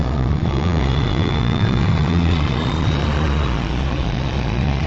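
Diesel engine of a tanker semi-truck running as it rolls slowly past and away, a steady low drone.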